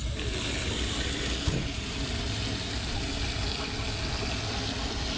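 Sink faucet turned on about a third of half a second in, then a steady stream of tap water pouring onto a gutted fish and splashing in the sink basin, with a single knock about one and a half seconds in. A steady low engine hum runs underneath.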